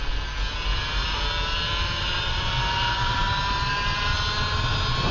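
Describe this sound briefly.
Racing kart's Vortex ROK two-stroke engine at full throttle, its note rising steadily as the kart accelerates down the straight.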